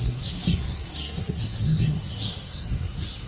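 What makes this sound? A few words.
bird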